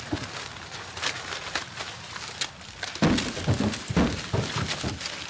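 Dry corn husks and stalks rustling and crackling as ears of corn are hand-picked and husked, with several dull thuds in the second half.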